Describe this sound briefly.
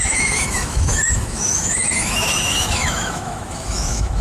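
Electric 1/10 touring car (Carten T410R) whining from its 13.5-turn brushless motor and drivetrain. The pitch rises and falls over and over as it speeds up on the straights and slows for the corners.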